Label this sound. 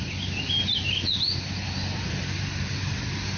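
wind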